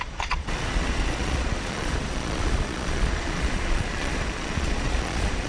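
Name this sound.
horse hooves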